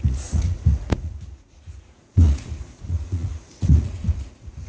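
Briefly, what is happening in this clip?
Dull, irregular thuds of a child stomping barefoot on a carpeted floor while dancing.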